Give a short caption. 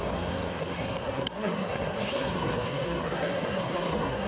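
Bobcat S650 skid steer loader's diesel engine running steadily under load as the machine raises its loader arms and drives around.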